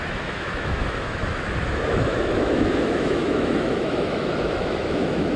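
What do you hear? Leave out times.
Ocean surf breaking and washing over sandstone rock ledges in a steady rushing roar.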